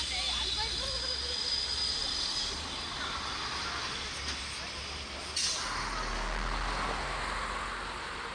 cologne, chlodwigplatz, kvb haltestelle, bahn
soundmap cologne/ nrw
chlodwigplatz nachmittags, einfahrt einer strassenbahn an die haltestelle
project: social ambiences/ listen to the people - in & outdoor nearfield recordings